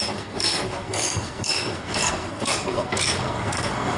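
Hand ratchet clicking in short metallic bursts, about two a second, as a sway bar bushing bracket bolt is turned.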